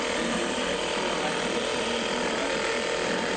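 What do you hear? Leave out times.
An electric motor driving an alternator, running steadily with a constant hum and whine.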